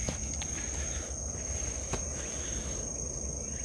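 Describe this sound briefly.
Footsteps walking downhill on a stone trail strewn with dry leaves: irregular steps and scuffs.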